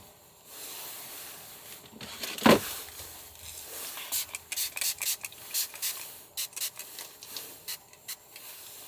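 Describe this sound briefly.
Small objects being handled close up: scattered clicks, taps and rubbing over a faint steady hiss.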